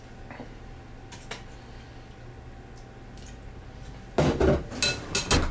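Metal kitchen tongs and utensils clattering against a stainless steel cooker pot and a glass bowl. A few faint clicks are followed, about two-thirds of the way in, by a quick run of loud clanks and knocks.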